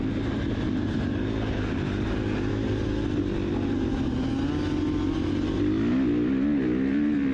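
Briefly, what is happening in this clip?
Dirt bike engine under way, its pitch climbing and dropping again and again as the throttle is opened and closed.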